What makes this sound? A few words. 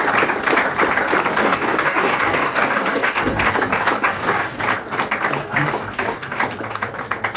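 applause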